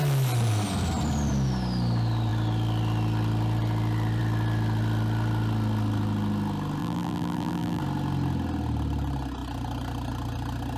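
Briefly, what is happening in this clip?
Volvo 945's turbocharged four-cylinder engine run with no downpipe, so the exhaust dumps straight out of the turbo.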